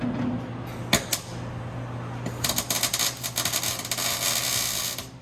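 MIG welder crackling as a steel cross-brace is welded inside a Ford Model A body: two short cracks about half a second in, then a steady run of crackle for about two and a half seconds that stops just before the end.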